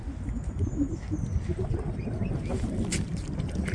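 Low, uneven rumble of wind on the microphone, with small soft pecks and rustles as a mute swan forages in the grass and mud at the water's edge. A single sharp click about three seconds in.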